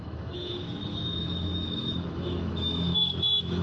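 Street traffic with vehicle engines running and a steady high tone, broken near the end by several short, loud vehicle horn honks.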